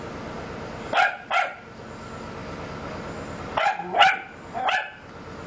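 A dog barking: two barks in quick succession, a pause, then three more.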